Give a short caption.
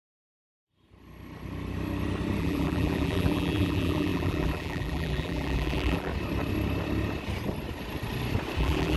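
Road traffic heard from a moving vehicle: a steady drone of engines from CNG auto-rickshaws and cars, with an engine hum that swells and fades.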